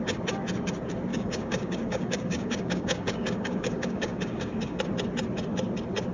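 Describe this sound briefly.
Barbed felting needle stabbing rapidly in and out of wool roving.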